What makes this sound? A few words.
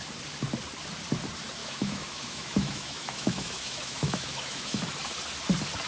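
footsteps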